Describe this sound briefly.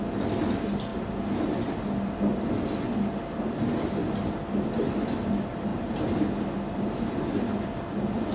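Front-loading washing machine running with a steady hum.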